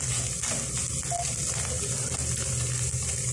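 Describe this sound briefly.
Flaked tuna sizzling as it fries in a non-stick frying pan, stirred with a wooden spatula that scrapes and taps against the pan.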